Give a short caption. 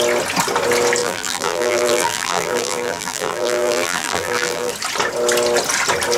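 Electrolux Premium Care LWI13 washing machine washing a load of clothes.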